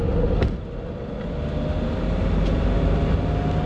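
Mercedes-Benz Vito 115 CDI four-cylinder turbodiesel pulling under added throttle and load, with a steady low rumble and a faint whine rising slowly in pitch, plus a brief knock about half a second in. It is running with a low charge-pressure fault around 2000 rpm, with the boost control held near 90% yet the boost falling short, which the mechanic suspects comes from a sticking turbo.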